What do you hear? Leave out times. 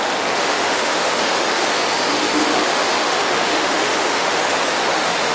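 Steady, even hiss of falling water.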